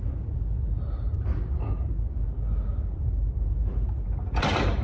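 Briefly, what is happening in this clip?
Steady low hum of a gym.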